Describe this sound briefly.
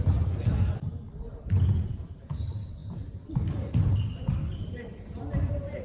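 Basketball bouncing on a hardwood gym floor, repeated thuds through the whole stretch, echoing in a large hall.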